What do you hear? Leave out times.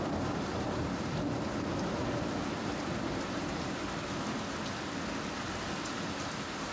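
Steady rain falling, with rolling thunder.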